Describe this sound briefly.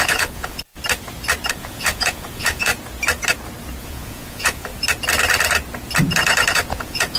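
Plastic toy clicking: sharp scattered clicks.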